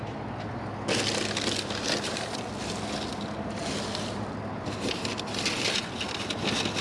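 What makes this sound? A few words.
plastic bags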